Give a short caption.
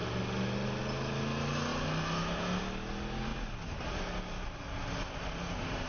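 Yamaha MT-10's crossplane inline-four engine running through an Akrapovic exhaust while riding at street speed.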